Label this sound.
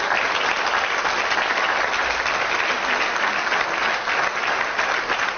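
audience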